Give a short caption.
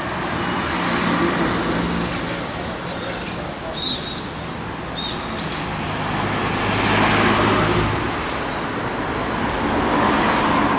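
Road traffic: vehicles passing one after another.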